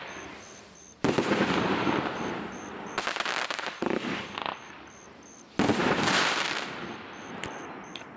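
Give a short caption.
A 43-shot firework cake firing.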